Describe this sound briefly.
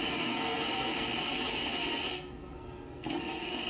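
Wood lathe, a Powermatic, spinning a walnut bowl while a handheld rotary sanding pad is pressed against its face: a steady hiss of sanding over a motor whine.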